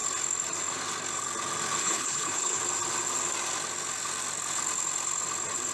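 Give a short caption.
Pedestal drill press running with a small cutter in its chuck, cutting into the dogs of a gearbox gear: a steady, loud machining whine with a few short dips as the cut eases. The cut back-cuts the dogs, whose rounded leading edges were letting the gear slip out of engagement.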